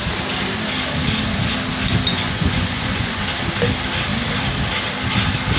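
A few faint clicks and taps of a plastic toy trumpet's pieces being handled: about two seconds in, and again near four seconds. They sit over a steady low hum.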